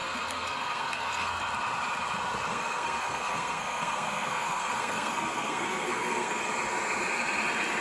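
N-scale model of a DB V200 diesel locomotive running along the track with its coaches: a steady whir of the small motor and wheels on the rails, growing a little louder near the end.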